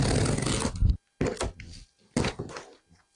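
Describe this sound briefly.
Large cardboard box being opened.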